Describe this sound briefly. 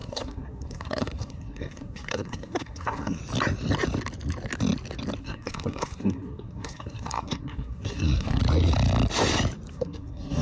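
Bulldog-type dog chewing and crunching a raw black-feathered chicken carcass.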